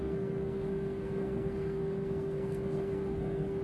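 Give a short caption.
Airbus A320-232's IAE V2500 engines running at low taxi power, heard inside the cabin as a steady hum with one strong held tone.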